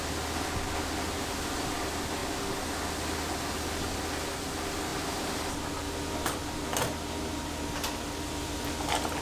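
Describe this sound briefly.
Steady noise of a working ramen kitchen, with cookers and ventilation and a low hum throughout.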